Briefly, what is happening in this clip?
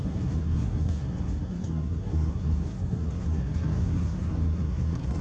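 Steady low rumble of a moving car: engine and tyre noise on the road.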